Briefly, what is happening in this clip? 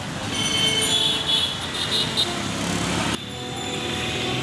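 Busy street traffic of cycle rickshaws and motor vehicles, with horns sounding several times over a constant din and people's voices mixed in.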